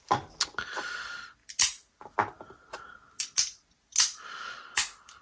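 Metal haptic fidget slider being worked back and forth, snapping into its detents with about ten sharp clicks. Twice a short sliding scrape runs between the snaps.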